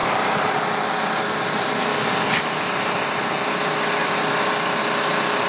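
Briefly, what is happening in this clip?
Spray rig's engine and pump running steadily while the spray gun discharges water into a plastic bucket with a steady hiss. This is the timed catch that measures how much the sprayer puts out per minute for calibration.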